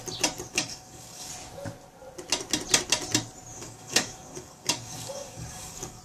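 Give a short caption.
Sharp clicks from the signal relays and push buttons of a DIY hi-fi input/output selector, each switch setting off a quick cluster of clicks as its Takamisawa relays change over.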